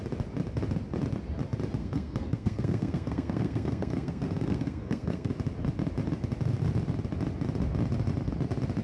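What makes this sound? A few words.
fireworks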